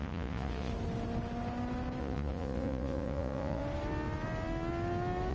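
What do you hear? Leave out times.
Onboard sound of an F2 racing sidecar's 600cc four-stroke engine at race speed, under steady wind rush on the microphone.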